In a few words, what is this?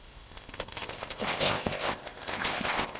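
aluminium foil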